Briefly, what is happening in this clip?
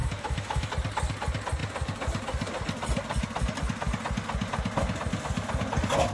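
Single-cylinder diesel engine of a soil-laden three-wheeled công nông farm truck chugging in an even, rapid rhythm as it drives.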